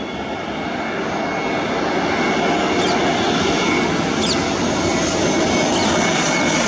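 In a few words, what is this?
jet airliner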